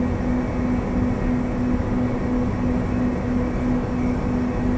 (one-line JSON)
{"title": "Tezno, Maribor, Slovenia - factory ventilation", "date": "2012-06-16 17:10:00", "description": "en exit for a series of ventilation shaft at the side of the factory provided an intense slowly changing drone.", "latitude": "46.53", "longitude": "15.67", "altitude": "275", "timezone": "Europe/Ljubljana"}